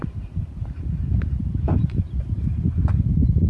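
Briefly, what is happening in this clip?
Uneven low rumbling noise on a handheld phone microphone outdoors, the kind made by wind and handling while walking, with a few faint ticks.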